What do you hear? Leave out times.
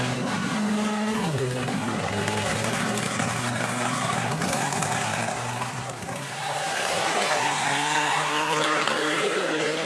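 Mega mud truck's engine revving hard while it ploughs through a mud pit, its pitch climbing and dropping again and again with the throttle, over the hiss of tyres churning water and mud.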